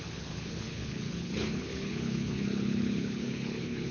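A small engine, of the motorcycle kind, runs nearby and grows louder for a couple of seconds in the middle, with a sharp knock about one and a half seconds in.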